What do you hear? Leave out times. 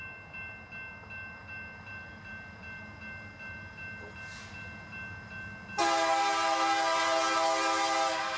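Diesel freight locomotives approaching with a low engine rumble while a grade-crossing bell rings steadily.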